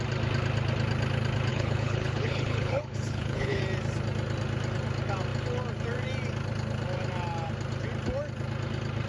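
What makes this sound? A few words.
tractor engine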